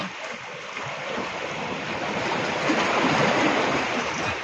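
Sea wave surging against shoreline rocks: a rush of water that swells to a peak about two and a half seconds in, then ebbs away.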